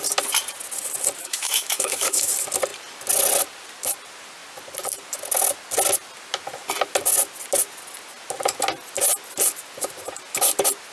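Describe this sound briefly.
Small stained pine intarsia pieces being sanded by hand: short, irregular scratchy strokes in quick runs with brief pauses. The sanding takes off the rough shellac coat before the clear gloss goes on.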